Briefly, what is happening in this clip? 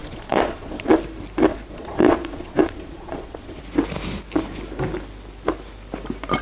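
Close-miked crunching and chewing of a lump of white edible chalk.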